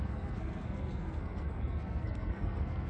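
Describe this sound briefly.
Steady low outdoor rumble of distant road traffic, with wind buffeting the microphone.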